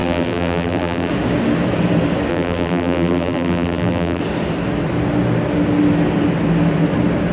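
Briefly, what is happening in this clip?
500 series Shinkansen train rolling slowly alongside the platform as it pulls in.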